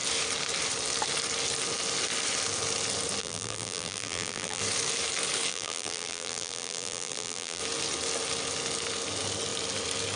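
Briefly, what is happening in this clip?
Mixed vegetables frying in hot oil and ghee in a pressure cooker, a steady sizzle, with a wooden spatula stirring them through and giving a few faint taps against the pot.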